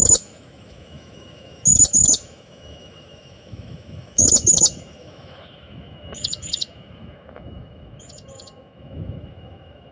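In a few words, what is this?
parrot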